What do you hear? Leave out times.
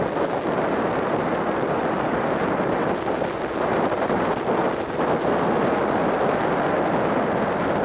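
Wind rushing steadily over the microphone of a motorcycle at road speed, with the bike's engine running beneath it. The rush dips briefly a few times.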